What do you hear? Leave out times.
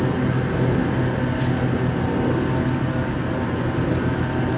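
Steady low drone of background noise.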